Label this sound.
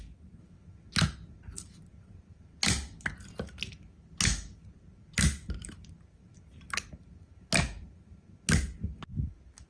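slime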